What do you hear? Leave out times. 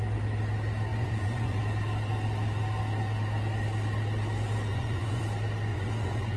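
JR West suburban electric train gathering speed on the next track: its motors whine in several tones that climb slowly in pitch, over a loud steady low hum.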